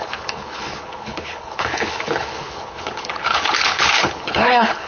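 Stiff clear plastic blister packaging crinkling and crackling in irregular bursts as it is bent and pulled open by hand, the toy not yet coming free. A brief pitched sound, rising then falling, about three-quarters through is the loudest moment.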